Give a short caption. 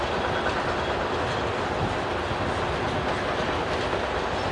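CSX manifest freight train's covered hoppers and tank cars rolling past: a steady rumble of steel wheels on the rails with a continuous hum underneath.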